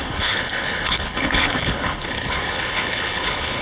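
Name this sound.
crunching snow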